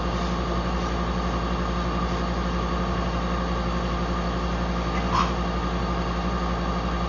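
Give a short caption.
A machine's steady hum with several fixed tones, unchanging throughout. A few brief short sounds rise above it.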